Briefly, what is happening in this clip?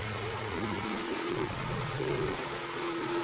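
Small electric motor of a mini 8-in-1 hobby machine running its table jigsaw blade through a wooden board, a steady mechanical hum over the rasp of the cut. The hum's pitch steps up and down several times.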